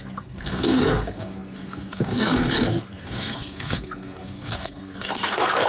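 Water trickling and splashing in irregular bursts as a wet braided tow rope is pulled out of a wave runner's jet intake, with a sharp click about four and a half seconds in.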